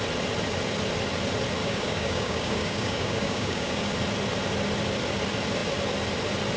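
Steady low hum of background room noise with no distinct events.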